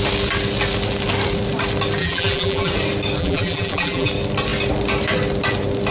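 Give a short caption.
Food sizzling on a teppanyaki iron griddle, with a metal spatula clicking and scraping against the hot plate several times.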